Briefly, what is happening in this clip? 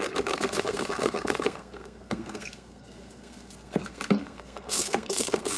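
Plastic-gloved hands rubbing a microfiber cloth over a printer's plastic casing, after scattered crinkles and clicks from handling the glove, cloth and spray bottle.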